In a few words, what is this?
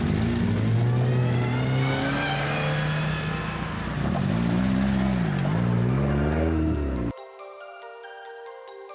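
car engine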